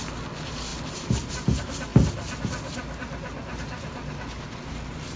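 Paper towel rubbing polish over a granite slab in repeated strokes, with three dull thumps close together about one and a half seconds in.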